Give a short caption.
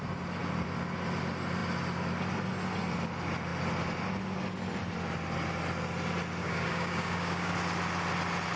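1984 Allis-Chalmers 8070 tractor's six-cylinder diesel engine running steadily.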